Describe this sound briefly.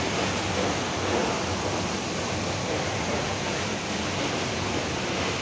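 Steady rushing noise of falling water, even and unbroken throughout.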